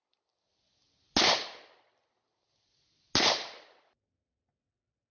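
Two shots from a Taurus G2c 9mm pistol, about two seconds apart, each trailing off in a short echo.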